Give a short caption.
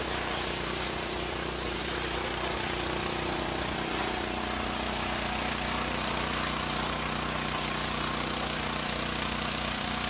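Diesel-fired hot-water pressure washer running steadily, its high-pressure jet hissing as it sprays steaming water against a forklift's wheel and mast, over the steady hum of the washer's motor and pump.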